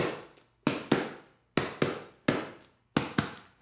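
Open hand slapping a small cardboard box played as a drum: about nine sharp hits in a repeating rhythm, each ringing out briefly in the room.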